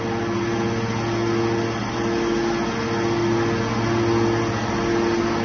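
Hydraulic power unit of a Y81-250R scrap metal baler running while the main cylinder retracts: a steady motor-and-pump hum with a mid-pitched whine that pulses in an even rhythm.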